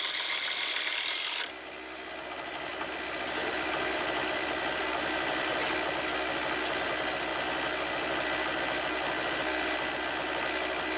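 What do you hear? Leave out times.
A steady machine hum, engine-like, with several fixed tones.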